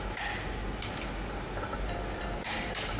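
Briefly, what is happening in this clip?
Slot machine being played.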